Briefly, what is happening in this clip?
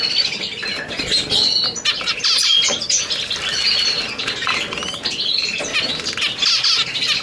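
Zebra finches giving many short calls while they bathe in shallow water dishes, with the flutter of wings and splashing water mixed in.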